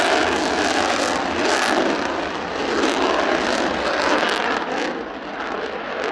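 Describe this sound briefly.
Mitsubishi F-2A fighter's General Electric F110 turbofan running at full afterburner on the takeoff roll: a loud, steady jet rush.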